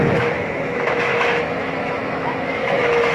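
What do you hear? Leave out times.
A JCB tracked excavator's diesel engine and hydraulics running under load as the machine climbs onto a low-bed trailer, a dense machine noise with a steady whine over it.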